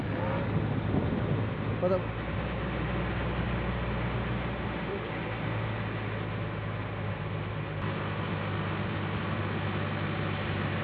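Fishing boat's engine running steadily, with a constant rush of wind and water over it.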